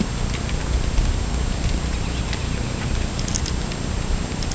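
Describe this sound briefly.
Soft, muffled hoofbeats of a curly horse trotting on arena sand, over a steady low rumble, with a few faint high chirps.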